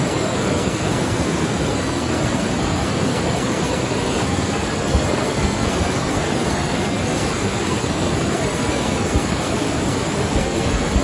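Glacial meltwater torrent rushing through a rock gorge: a loud, steady, even roar, with a few soft low bumps in the second half.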